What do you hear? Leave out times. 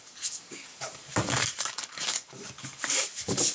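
A deck of divination cards being shuffled by hand.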